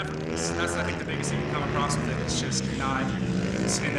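A man talking, played back from a promotional video through lecture-hall loudspeakers, over a steady low drone.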